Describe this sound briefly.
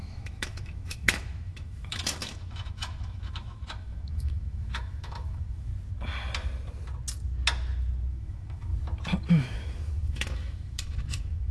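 Scattered clicks and knocks of hardware being handled while a shock skid plate and its bolts are fitted by hand to a Chevy Colorado ZR2's shock, over a steady low hum.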